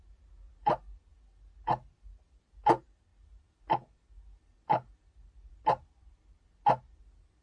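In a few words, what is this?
clock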